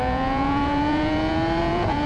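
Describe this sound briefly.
BMW S1000RR's inline-four engine pulling away from a standstill and accelerating, its note climbing steadily for most of the time.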